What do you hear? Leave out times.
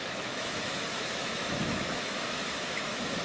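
Water pouring steadily over a small waterfall at a riverbank ledge: an even rushing noise.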